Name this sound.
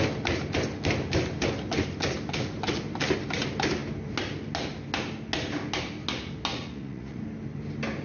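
whisk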